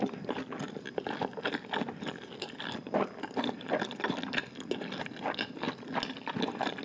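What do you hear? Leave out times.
Close-miked chewing of a mouthful of kimbap with mayonnaise.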